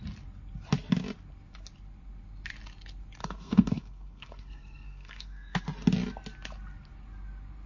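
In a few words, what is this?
ladle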